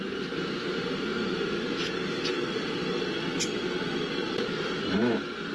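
Steady mechanical hum throughout, with a few faint clicks as wire connectors are pushed back onto a boiler's circuit board.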